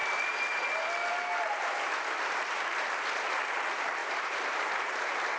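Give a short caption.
Audience applauding in a meeting hall after a public speaker finishes. It breaks out suddenly and holds steady.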